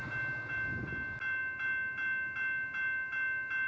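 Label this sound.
passenger train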